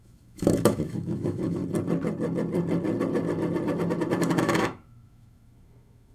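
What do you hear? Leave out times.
Small wheel of white LEGO plates spinning and wobbling down on a tabletop like a spun coin: a fast plastic rattling and clicking against the surface.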